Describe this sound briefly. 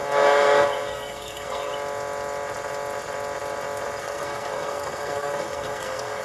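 Boombox radio sitting in a running dishwasher's spray, giving off a steady electrical buzz made of several tones, with the hiss of water spray underneath.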